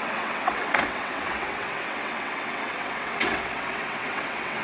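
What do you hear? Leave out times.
Shark robot vacuum running with a steady whir.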